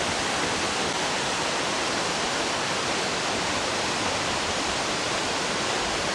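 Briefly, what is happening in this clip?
Steady rush of water from a rocky mountain stream and waterfall, an even, unbroken hiss.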